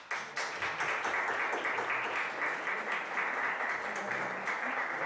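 Audience applauding: the clapping starts suddenly and holds steady.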